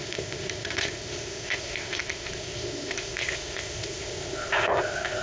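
Small plastic toys being handled: scattered light clicks and taps, with one sharper knock about four and a half seconds in.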